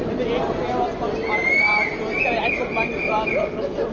Brussel, Belgium - Brussels Centraal Station
The Brussels Central station, a big underground train station. Walking into the main hall with huge reverb and after, listening to a train leaving the platform 6. This is the busiest station of the world. Only with 6 tracks, a train every 20 seconds in business day and rush hour.